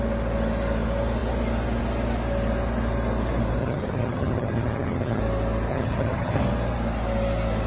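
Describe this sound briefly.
Massey Ferguson 385 tractor's four-cylinder diesel engine running steadily under heavy load, hauling a trolley piled high with sugarcane, with a steady whine above the engine note. A few short knocks.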